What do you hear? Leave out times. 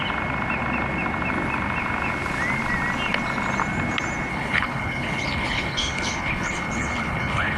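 Small birds chirping and trilling over a steady outdoor hiss.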